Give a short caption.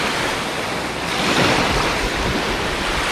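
Sea waves washing onto a sandy beach.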